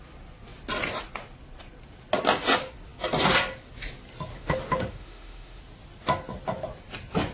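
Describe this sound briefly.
A concrete padstone being pushed and worked into a bed of sand-and-cement mortar: irregular scrapes and knocks, with a few sharp clinks.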